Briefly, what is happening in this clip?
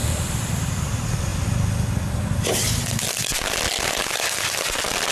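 Two small firecrackers going off, one in a steel pot and one in a frying pan.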